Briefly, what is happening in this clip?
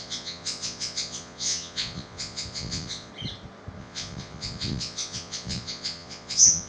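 Budgerigar chattering in a fast run of short, high chirps.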